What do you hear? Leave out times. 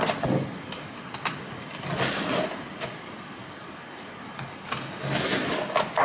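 Serrated bread knife sawing through a crusty stollen loaf in repeated back-and-forth strokes.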